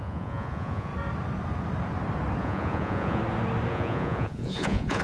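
A steady rushing noise with faint rising whines swells for about four seconds and stops. Then come several sharp clicks and knocks: a door latch and handle as a door is opened.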